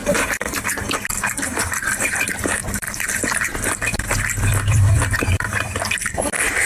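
A bare hand squishing and kneading rice with chicken curry on a plate: a run of small wet clicks and squelches, with a brief low rumble about four and a half seconds in.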